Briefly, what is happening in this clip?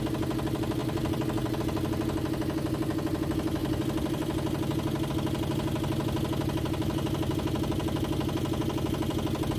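Boat engine running steadily, a constant even drone, as the boat moves along the river.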